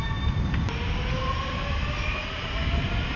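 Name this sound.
train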